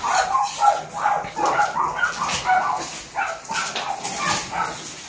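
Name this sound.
dog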